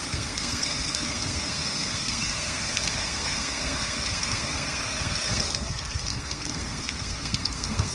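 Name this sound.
water spray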